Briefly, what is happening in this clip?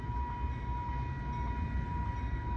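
Railroad grade-crossing bell ringing steadily over the low rumble of an approaching freight train led by General Electric diesel locomotives.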